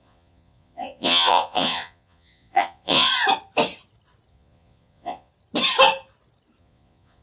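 A woman coughing hard in repeated fits: three main bouts of several coughs each, with single coughs between. She is choking on the smoke of dried chillies burnt in hot oil.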